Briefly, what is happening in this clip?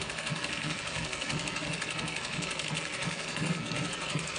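Industrial shell-stitch overlock sewing machine running steadily, sewing a shell-stitch edge along the fabric.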